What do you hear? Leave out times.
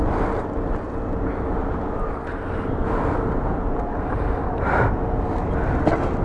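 A vehicle engine running steadily with a low rumble and a constant hum.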